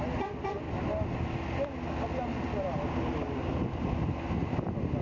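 Roadside traffic noise with vehicle engines running and people talking. The sound cuts out suddenly for a split second near the end.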